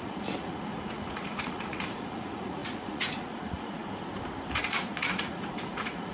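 Scattered light clicks and taps of painting supplies being handled, paint dishes and brush knocking against each other, with two or three sharper clicks in quick succession about four and a half seconds in, over a faint steady room hum.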